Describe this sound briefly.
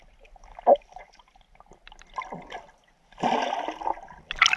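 Lake water splashing and gurgling against a GoPro's housing as it dips underwater and comes up through the surface.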